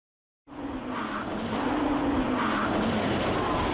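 A brief dead silence, then a rally car's engine running hard out of sight, growing steadily louder as it approaches.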